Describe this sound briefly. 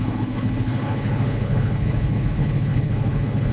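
GM Performance Parts 350 cubic-inch H.O. crate small-block V8 idling steadily, with no revs.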